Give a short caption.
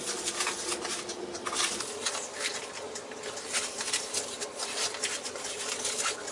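Clothes and a fabric packing cube being handled.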